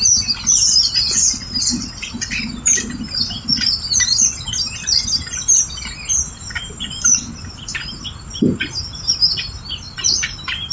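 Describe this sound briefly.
Yellow bittern chicks begging at the nest.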